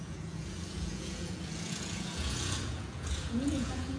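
A road vehicle passing by, its noise swelling over a second or two to a peak past the middle and then fading, over a steady low hum.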